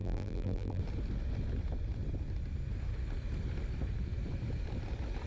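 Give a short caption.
Steady wind rush on the microphone with the rumble of mountain bike tyres rolling fast over a dirt trail.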